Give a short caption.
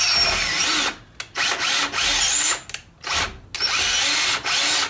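Cordless drill boring a hole through the metal bracket of a boat-trailer swing-away tongue.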